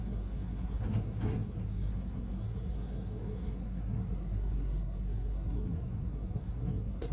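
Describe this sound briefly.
Sany SY215C excavator's diesel engine running steadily under load, with a tone that wavers in pitch as the boom and bucket work and scattered metallic knocks and clanks. The sharpest knock comes late, with the sound dipping briefly after it.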